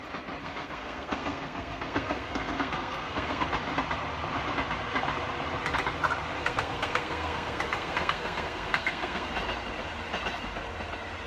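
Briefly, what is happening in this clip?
Electric passenger train passing by.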